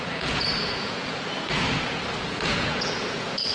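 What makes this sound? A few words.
basketball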